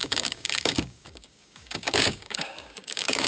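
Rotten, delaminated lauan plywood hull side cracking and splintering as it is torn away by hand: a run of irregular sharp snaps and crackles.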